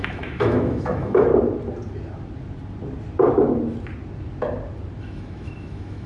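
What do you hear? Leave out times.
Break shot in nine-ball pool.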